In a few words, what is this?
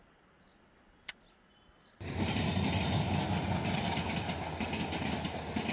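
train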